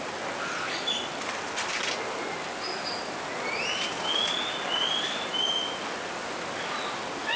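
Small birds calling: a scatter of short chirps and slurred whistled notes, some rising and some falling, over a steady outdoor hiss. A couple of sharp clicks come about one and a half seconds in.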